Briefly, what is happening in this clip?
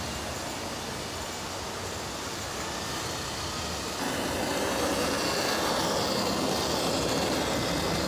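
Model train wheels running on the layout's track, a steady rolling rattle.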